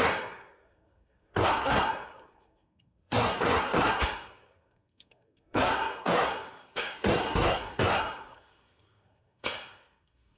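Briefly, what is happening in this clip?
Gunshots on an indoor shooting range, about eighteen in irregular strings of two to four, each a sharp crack that rings off in the range's echo.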